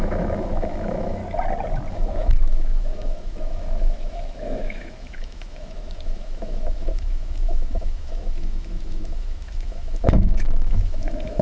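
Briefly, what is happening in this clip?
Underwater sound picked up by a submerged camera in shallow water: a steady low rumble of moving water.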